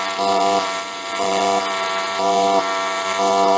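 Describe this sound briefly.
TIG welding arc buzzing steadily while a fitting is welded with hand-fed filler rod.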